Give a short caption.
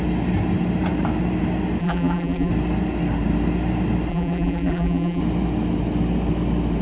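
JCB 3DX backhoe loader's diesel engine running steadily under working load.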